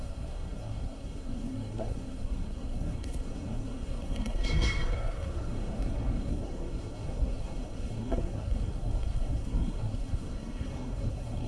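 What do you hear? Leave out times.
Steady low rumble of a moving intercity bus, engine and road noise heard from inside the cabin.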